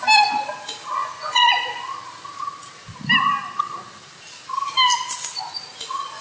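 A string of short, squeaky animal calls, each with a slightly falling pitch, coming about every second or two; the soundtrack of a cat-entertainment video that offers them as rabbit sounds.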